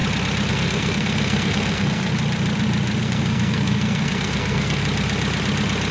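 Carbureted gasoline engine on a test stand idling steadily after its distributor was reinstalled and the ignition timing set; it runs, which is taken as the sign that the timing is right.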